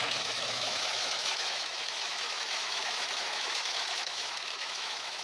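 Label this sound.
bean sheller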